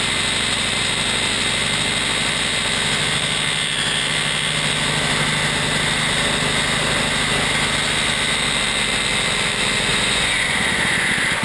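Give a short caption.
Single-cylinder GX200-clone four-stroke engine running on the bench while it belt-drives a 3D-printed Roots supercharger on its first run up to speed.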